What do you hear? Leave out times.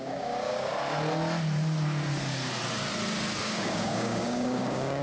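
Classic rally car engines revving hard as the cars pass, the pitch climbing through each gear and dropping at the changes and lifts.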